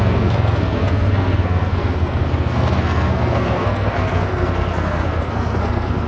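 Side-by-side UTV engine running steadily, a continuous low drone.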